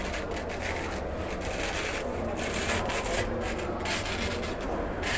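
Velcro fastener on a trimming tumbler's mesh drum being peeled open: a run of short rasping rips over several seconds.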